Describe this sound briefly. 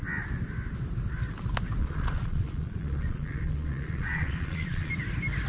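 Crows cawing in several bouts of short, quickly repeated calls, over a steady low rumble.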